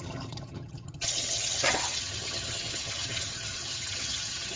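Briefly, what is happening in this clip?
Knife chopping carrots on a wooden cutting board.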